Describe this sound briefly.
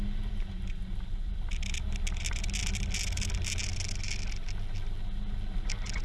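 Jeep Wrangler on the move: a steady low rumble of engine, tyres and wind, broken by intermittent bursts of scraping, hissing noise.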